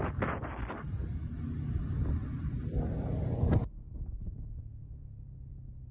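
ATV engine running under way on a dirt trail: a loud, rough rumble. About four seconds in it drops abruptly to a quieter, steady hum.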